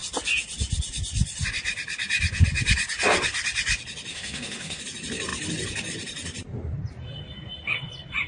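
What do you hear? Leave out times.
A small metal sword fitting rubbed rapidly back and forth on sandpaper, a dense scratchy hiss in quick even strokes, flattening and smoothing its face.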